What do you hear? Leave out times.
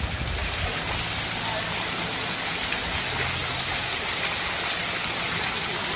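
Fountain water jetting from the mouths of bronze dolphin sculptures and splashing steadily into the basin below, a constant rain-like hiss.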